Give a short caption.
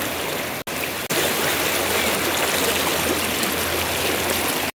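River water flowing and rushing steadily, broken by three brief gaps of dead silence.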